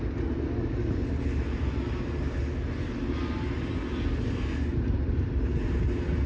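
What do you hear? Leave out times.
A steady low engine rumble throughout.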